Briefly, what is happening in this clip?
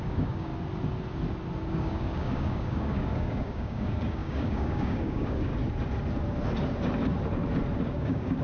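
SBF VISA spinning coaster car rolling out of the station and climbing toward its drop: a steady low rumble of the wheels on the steel track, with scattered clicks and rattles.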